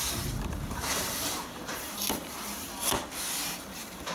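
Hands handling a cardboard product box: low rubbing and shuffling against the cardboard, then two sharp taps or knocks on it, a little under a second apart.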